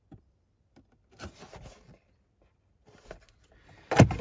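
Cardboard parts box handled and slid back into an open car glove box: a few light clicks and a short rustle, then louder knocks and clatter near the end as it goes in.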